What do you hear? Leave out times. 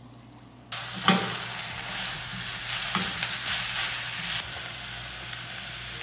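Vegetables sizzling in a white ceramic frying pan while a plastic spatula stirs and scrapes the pan, with a few sharp knocks.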